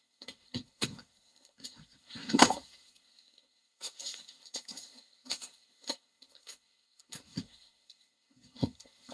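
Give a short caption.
Irregular knocks, clicks and short scrapes and rustles of hands handling materials at a camp.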